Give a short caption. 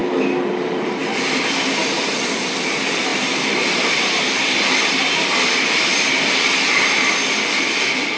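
Fukuoka City Subway 2000 series train running at speed, heard from inside the car: steady wheel and motor noise with a low hum.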